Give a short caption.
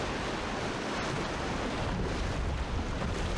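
Whitewater rapids rushing loudly around an open canoe as it runs downstream, with wind noise on the microphone.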